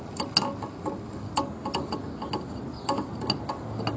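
Irregular metallic clicks and clinks, roughly two a second, each with a short ring, as wrenches shift and bite on a hose bibb and its copper supply pipe while the bibb is being turned loose.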